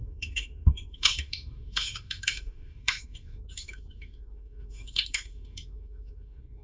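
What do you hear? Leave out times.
Scattered light clicks and taps of a tripod's metal legs and plastic fittings being handled and shifted on a wooden tabletop, some in short clusters.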